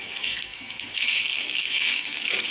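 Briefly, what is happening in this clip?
Bread rolls shallow-frying in hot oil in a nonstick frying pan, a steady sizzle, with scattered light clicks and scrapes of a metal spatula turning them.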